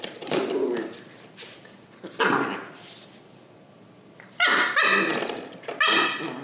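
Brittany puppy barking in separate high-pitched barks: single barks about a half and two and a half seconds in, then two louder bursts of barks near the end.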